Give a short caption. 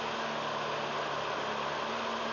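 Komatsu PC200 hydraulic excavator's diesel engine running under load as it is driven onto a lowboy trailer, its pitch dipping and recovering several times.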